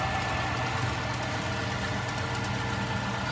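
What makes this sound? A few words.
model train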